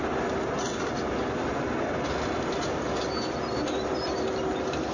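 Excavators and a stone crusher running together: a steady machine hum with continuous, irregular clattering of rock against metal as stone is fed into the crusher's hopper and screen.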